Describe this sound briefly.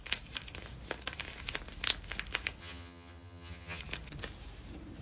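Tape-covered paper squishies squeezed in the hands, giving faint, irregular crinkling and crackling.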